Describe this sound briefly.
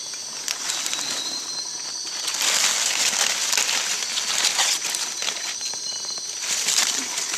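Dry leaf litter rustling and crackling as a hand stirs through it, in two louder bouts with small sharp crackles.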